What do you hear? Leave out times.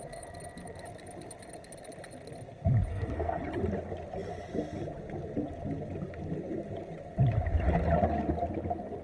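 Underwater sound of a scuba diver's regulator breathing.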